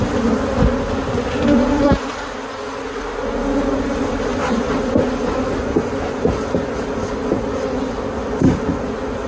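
Honeybees buzzing as they fly around a closed beehive, a steady hum. A few short sharp clicks stand out over it, the loudest about one and a half seconds in and another near the end.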